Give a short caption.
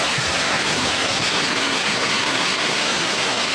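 Waterfall pouring down a rock face onto stones.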